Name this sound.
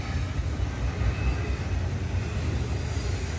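train horn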